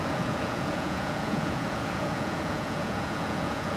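Heavy rain pouring, a steady, even hiss without breaks.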